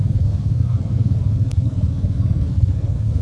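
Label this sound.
rumble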